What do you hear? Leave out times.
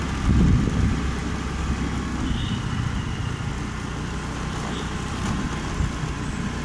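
A small two-wheeler engine running steadily under way.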